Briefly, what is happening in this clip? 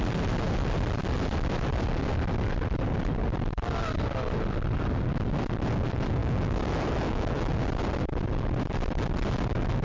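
Wind blasting across the microphone and the steel roller coaster train's wheels rumbling along the track at speed, very loud and steady.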